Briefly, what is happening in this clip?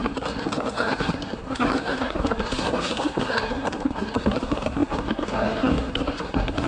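Full-suspension mountain bike rolling over rocky trail, heard from the rider's chest: a continuous clatter of tyres knocking on rocks, the chain slapping and the frame rattling.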